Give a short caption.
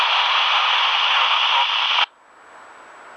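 Handheld FM radio's speaker putting out loud static hiss with no voice, in a gap in the International Space Station's voice downlink.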